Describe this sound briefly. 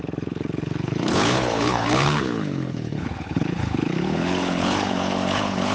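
ATV engine idling.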